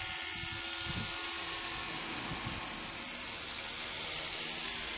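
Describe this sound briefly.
Esky Honey Bee King 2 electric radio-controlled helicopter hovering low, its motor giving a steady high whine over the rotor noise.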